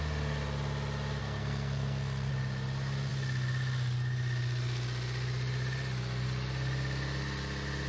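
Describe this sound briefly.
Homemade tractor's engine idling.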